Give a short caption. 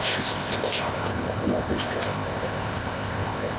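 Pot of catfish and plantain pepper soup simmering on the stove: steady bubbling with a few soft pops, over a constant low hum.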